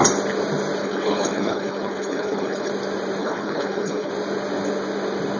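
A steady low hum over faint room hiss, with a single faint click shortly after the start.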